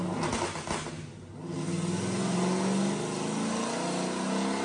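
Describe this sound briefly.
Supercharged Hemi V8 of a Dodge Challenger Hellcat run on a chassis dyno: revved up and down several times.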